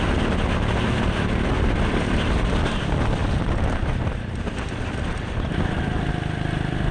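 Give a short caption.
Go-kart engine running at speed around a track, its pitch rising and falling as the kart accelerates and slows through the corners, over a heavy low rumble.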